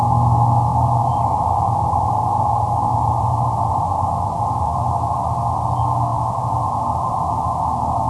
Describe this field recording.
Recording from contact mics attached to the chain link fence on the bridge over Klondike Park Lake. The center of the bridge floats on the lake and its ends are suspended from the shore. The drone from the Labadie Energy Center power plant, 1.3 miles away from the park, is a constant presence. Sound of a plane starts at 1:20.